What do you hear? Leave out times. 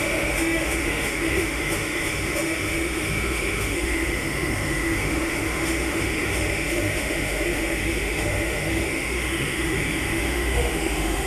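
Electric hair clipper running with a steady buzz as it cuts hair.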